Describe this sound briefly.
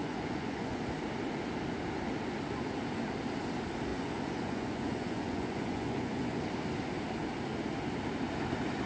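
Small surf breaking and washing up a sandy beach: a steady, even roar of waves.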